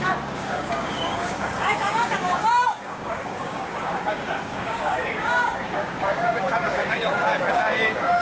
Sanzhong District, New Taipei City, Taiwan - Walking through the traditional market
Walking through the traditional market
Sony Hi-MD MZ-RH1 +Sony ECM-MS907